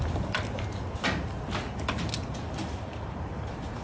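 A few faint, irregular footsteps and knocks on the plywood floor of an enclosed car trailer, over a low background rumble.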